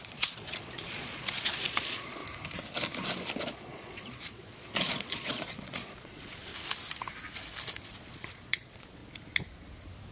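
Dry grass and twigs rustling, tearing and crackling as they are handled for kindling, with a few sharp snaps.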